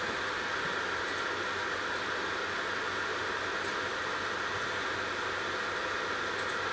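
Steady whirring hiss of a cooling fan on a diode laser engraver with the machine idle and the laser not yet firing, with a few faint ticks.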